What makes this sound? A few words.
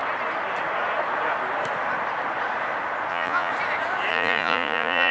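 ambience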